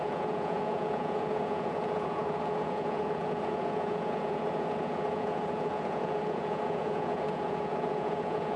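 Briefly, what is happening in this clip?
Interior running noise of a 2002 Blue Bird CS school bus with a Cummins ISL9 inline-six diesel and Allison B400R automatic: a steady rumble and road noise with a constant whine.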